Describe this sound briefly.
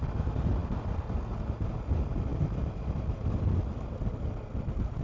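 Wind rushing over the microphone of a camera on a moving motorcycle, with the Triumph Explorer's three-cylinder engine running faintly underneath.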